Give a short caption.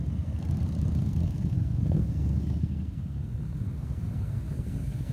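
A line of motorcycles riding slowly past one after another, their engines making a steady deep rumble.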